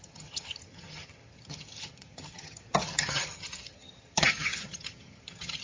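Kitchen dish and utensil handling: light clicks and rustles, with two louder short scraping knocks about three and four and a half seconds in.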